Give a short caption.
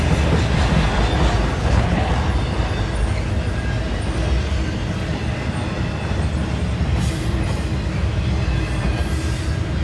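CSX Q009 intermodal freight train rolling slowly past, its cars rumbling and clattering on the rails with thin steady squealing tones from the wheels.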